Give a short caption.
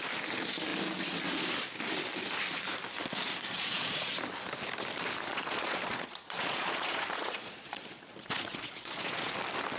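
Newsprint masking paper being peeled off a painting and crumpled, a dense crinkling and crackling rustle with short pauses.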